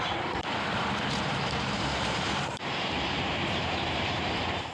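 Steady outdoor rushing noise, like passing traffic or wind, that drops off a little near the end.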